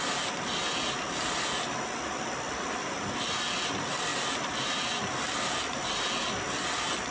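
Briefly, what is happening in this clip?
ArtisJet UV flatbed inkjet printer running, its print-head carriage shuttling back and forth over the bed.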